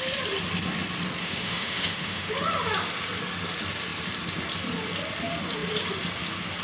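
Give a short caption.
Marinated chicken pieces frying in shallow hot oil in a pot.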